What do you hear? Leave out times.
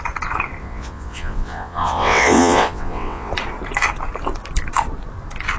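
Close-miked eating of roasted beef bone marrow: chewing and mouth sounds, with a metal spoon clicking and scraping against the split bones as the marrow is scooped out, in many short sharp clicks and a few longer noisy stretches.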